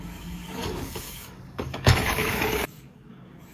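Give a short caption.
Mountain bike riding down a dirt trail.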